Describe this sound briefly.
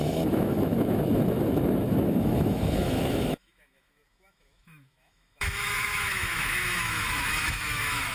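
Racing kart engine heard from the onboard camera, its pitch rising and falling as the throttle opens and closes through the corners.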